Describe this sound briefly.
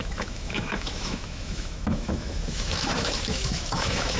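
Hands squeezing and mixing raw fish chunks in a steel bowl.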